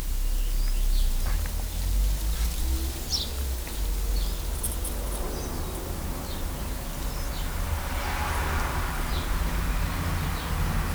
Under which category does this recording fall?
Soundscapes > Nature